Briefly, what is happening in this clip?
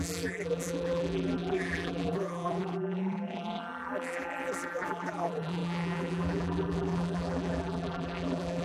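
Several performance cars accelerating hard past, one after another. Each engine's note rises in pitch and drops back at every gear change.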